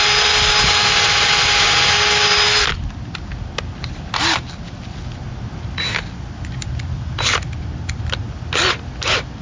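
DeWalt DCD771 20V cordless drill/driver running steadily at high speed, pre-drilling a pilot hole in a pressure-treated 2x4 so that a 4-inch screw won't split it. It stops suddenly about two and a half seconds in, and a few short, fainter sounds follow.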